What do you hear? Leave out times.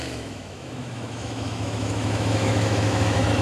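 Pro Stock 4x4 pulling truck's engine at full throttle pulling the sled.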